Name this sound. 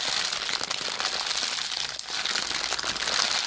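plastic bag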